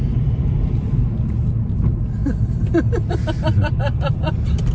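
Steady low road and engine rumble heard from inside a moving car. About three seconds in comes a brief run of quick, short pitched sounds, about five a second.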